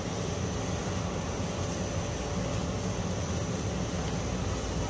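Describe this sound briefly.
ABA blown film extrusion line running: a loud, steady machine drone with a constant low hum, a mid-pitched tone and a thin high whine.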